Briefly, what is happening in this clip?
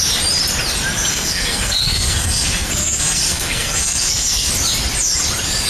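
Many birds chirping in short, high calls over a low outdoor rumble.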